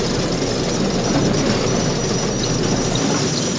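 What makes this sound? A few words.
stone mechanism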